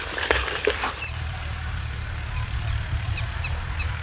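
Wooden spoon stirring moringa root pieces frying in mustard oil in a clay pot, with a few sharp knocks and scrapes in the first second. After that, faint bird chirps over a low steady hum.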